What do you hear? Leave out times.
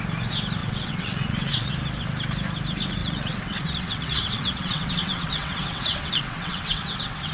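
Five-day-old Javanese kampung chicks peeping in many short, high chirps.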